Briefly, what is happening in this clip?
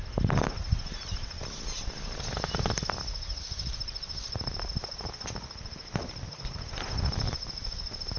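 A steady, high-pitched insect trill runs throughout, faint. Over it come a few sharp snaps.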